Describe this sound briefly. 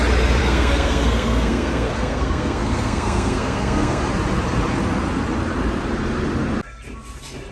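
Street traffic noise, cars on the road passing close by, with a heavy low rumble.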